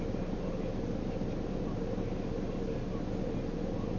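A steady low rumble of vehicle engines running, even in level throughout.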